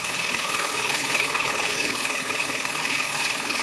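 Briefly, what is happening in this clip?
Scroll saw running steadily, its blade cutting through a taped-together stack of wooden slices.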